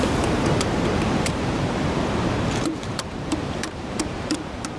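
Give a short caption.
Sea surf washing against a rocky shore, mixed with wind on the microphone.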